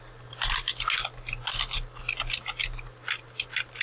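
Computer keyboard typing: faint, quick, irregular keystrokes.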